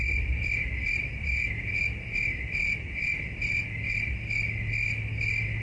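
A cricket chirping in an even, steady rhythm of about two to three chirps a second, each chirp a short high-pitched note.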